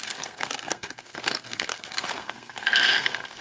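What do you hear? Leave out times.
Laminated ration pouch being torn open and crinkled in the hands, a dense crackle of plastic-foil packaging.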